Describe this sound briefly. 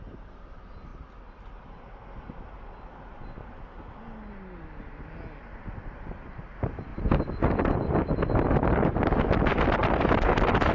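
Wind rumbling on the microphone.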